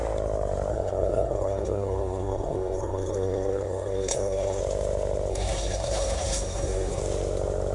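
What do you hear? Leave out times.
Small two-stroke engine of a pole saw idling steadily.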